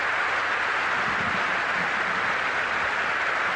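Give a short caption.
A large audience applauding steadily.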